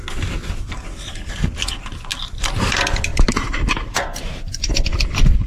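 Metal hand tools clicking and scraping on the screws of an aluminium engine cover as they are tightened down evenly, so the cover seats straight and does not crack. Irregular sharp clicks, bunched about two to three and a half seconds in and again near the end.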